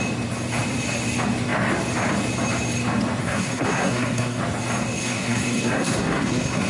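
A machine running with a steady drone, under scattered metal clanks and knocks of construction work. The sharpest knocks come about three and a half seconds in and again about five and a half seconds in.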